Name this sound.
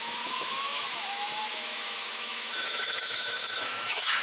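TIG welder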